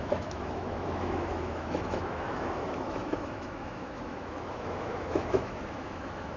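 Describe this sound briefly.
Steady road traffic noise of cars passing close by on a bridge deck, with a few short clicks.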